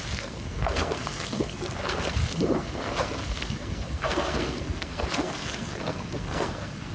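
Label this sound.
swimming splashes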